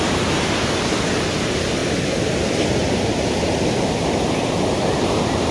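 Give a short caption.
Ocean surf on a beach.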